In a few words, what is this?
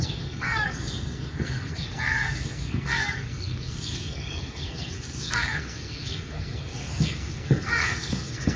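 crow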